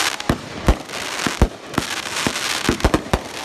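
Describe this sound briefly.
Aerial fireworks going off.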